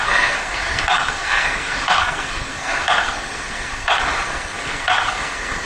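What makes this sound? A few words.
ticking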